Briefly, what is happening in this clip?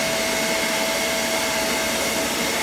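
ILIFE V5S robot vacuum running steadily: an even rush of air under a constant whine from its suction fan.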